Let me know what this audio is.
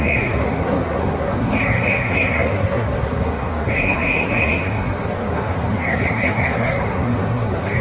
Small Town at night
Recorded at night in a small town. Cars pass by, a mocking bird sings, the occasional dog barks.
ambient, atmo, atmos, atmosphere, atmospheric, background, background-sound, birds, California, cars, field-recording, nature, noise, soundscape, suburb, suburban, town, traffic, white-noise